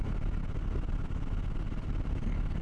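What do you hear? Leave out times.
2014 Harley-Davidson Dyna Fat Bob's air-cooled V-twin engine running steadily at cruising speed, heard from a helmet-mounted camera with wind rushing over the microphone.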